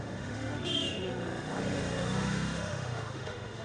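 Street babble of a crowd of pedestrians, with a car's engine passing close by and swelling over a couple of seconds. A brief high-pitched sound about a second in.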